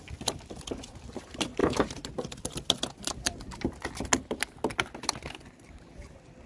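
A rapid, irregular run of sharp knocks and taps over a low rumble, dying away about five and a half seconds in.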